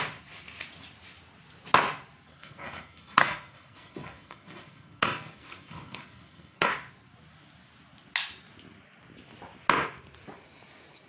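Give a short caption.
Large kitchen knife chopping raw chicken on a wooden chopping block.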